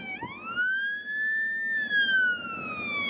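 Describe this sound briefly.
Fire tanker truck's siren wailing.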